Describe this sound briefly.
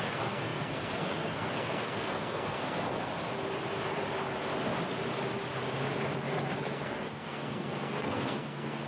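Breaking surf and wind buffeting the microphone.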